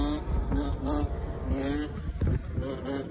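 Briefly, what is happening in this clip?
ATV and motorcycle engines revving in short repeated bursts as they ride past in traffic, over a steady low rumble.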